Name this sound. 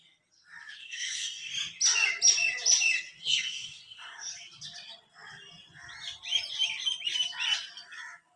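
bird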